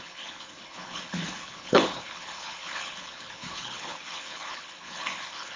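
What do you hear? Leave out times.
Hands rubbing and pressing a cardboard panel down onto a hot-glued cardboard box.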